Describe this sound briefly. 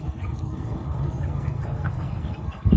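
Backyard hens clucking softly while pecking at apple scraps in straw, over a steady low wind rumble on the microphone.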